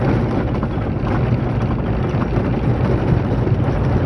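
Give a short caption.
A vehicle driving over a rough dirt and gravel track: tyres crunch and crackle over loose stones above a steady low engine hum.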